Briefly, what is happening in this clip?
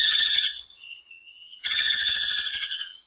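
Common flameback woodpecker calling.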